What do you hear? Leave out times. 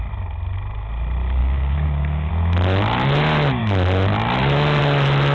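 A vehicle engine running and changing speed.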